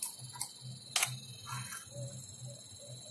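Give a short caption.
Hands handling a small strip of tape on an opened LCD monitor panel.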